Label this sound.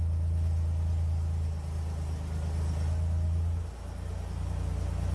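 car engine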